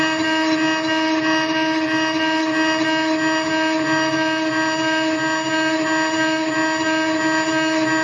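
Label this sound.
CNC router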